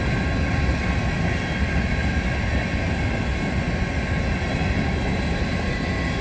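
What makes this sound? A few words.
freight train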